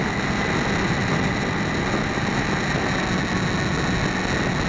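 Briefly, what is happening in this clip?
Mini Skywalker RC plane's electric motor and propeller whining steadily, with wind rushing over the onboard camera's microphone.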